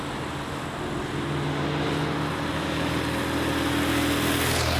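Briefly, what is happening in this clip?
Several sports cars and supercars driving past one after another, their engines accelerating hard with the pitch climbing and dropping back at each gear change.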